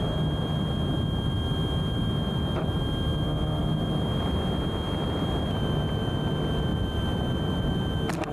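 Airflow rushing over a camera mounted on a small electric RC plane in flight, mixed with its motor and propeller drone and a steady high whine. There is a sharp knock about two and a half seconds in and two more in quick succession near the end.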